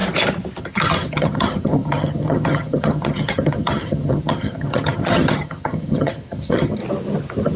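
Scattered light clicks, taps and knocks of electrical wire and fittings being handled while a supply wire is connected, with one sharper knock about five seconds in.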